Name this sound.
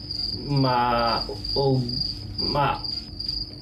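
voice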